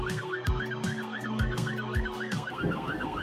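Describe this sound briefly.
Ambulance siren sounding in a fast yelp.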